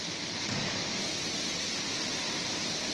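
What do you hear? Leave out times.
Steady factory-floor machinery noise, a constant loud hiss and hum from running production equipment.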